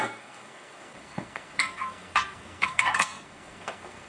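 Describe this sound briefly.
Metal clinks and clanks of hand tools and parts being worked on a diesel engine during reassembly, scattered irregularly, with a few longer, noisier metallic sounds.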